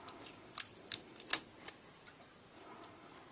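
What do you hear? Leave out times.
Small sharp clicks and taps from fingers, fingernails and clear sticky tape working against a metal key blade in a flip-key fob.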